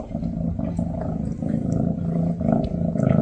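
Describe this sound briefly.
Maine Coon cats purring close up, a steady low rumble throughout. Over it come many short soft clicks and rustles of the mother cat licking and grooming her kitten's fur.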